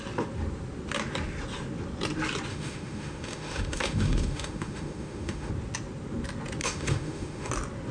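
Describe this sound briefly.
Small scissors snipping a paper tab in scattered short snips and clicks, with quieter paper-handling noise in between.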